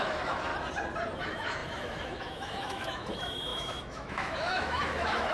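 People chuckling and chattering, with two brief high tones about two and a half to three and a half seconds in.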